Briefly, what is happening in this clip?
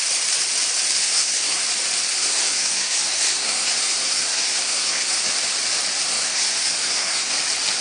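Small waterfall pouring down a rock face and splashing onto rocks into a shallow pool: a steady, hissing rush of falling water.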